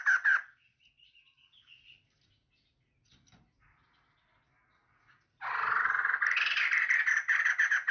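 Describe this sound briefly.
Female white-crested laughingthrush calling.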